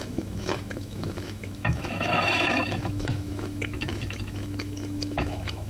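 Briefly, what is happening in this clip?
Close-miked chewing of pan-fried pelmeni: scattered crunches and wet mouth clicks.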